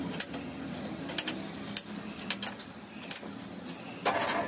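Scattered light metallic clicks and taps of tooling being set on a crankshaft grinding machine, over a low machine hum. Near the end, a louder, steady machine noise comes in.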